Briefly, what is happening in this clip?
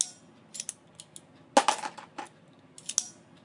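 Brass 7.62x25mm Tokarev cases clinking and the hand priming tool clicking as cases are primed one after another with CCI 500 primer strips.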